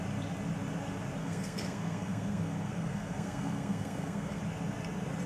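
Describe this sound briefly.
Knife and fork cutting a batter-fried stuffed green chilli on a ceramic plate: scattered light clicks of the metal cutlery against the plate.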